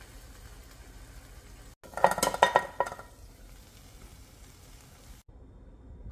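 Egg omelette sizzling gently in a frying pan. About one and a half seconds in comes a quick run of loud metallic clinks of a utensil against the pan, with ringing. Near the end there is a low thump.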